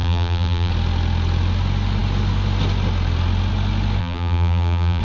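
Massey Ferguson backhoe loader's diesel engine running at a steady speed.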